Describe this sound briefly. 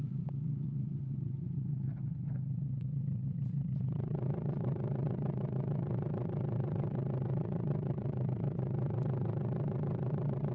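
Modified Toyota Camry race car's engine idling steadily, loud and low-pitched.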